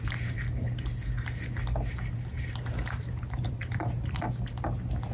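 A cat licking and chewing at a nearly empty ceramic plate: faint, irregular wet clicks, one sharper click about three seconds in, over a low steady hum.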